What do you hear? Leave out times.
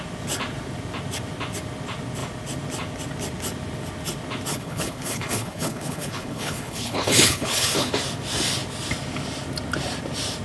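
Pencil scratching on sketchbook paper, faint: many short, quick strokes.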